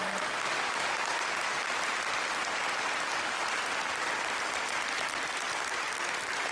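Audience applauding, a dense clapping that holds at a steady level.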